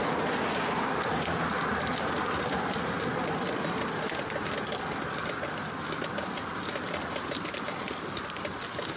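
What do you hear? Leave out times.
A motor vehicle passes.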